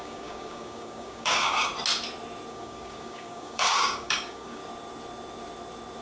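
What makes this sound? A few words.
spoon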